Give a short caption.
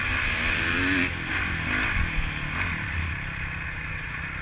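Honda CRF motocross bike's single-cylinder four-stroke engine at race pace, heard from a camera on the rider, its pitch rising and falling again and again as it accelerates hard and shifts through the gears.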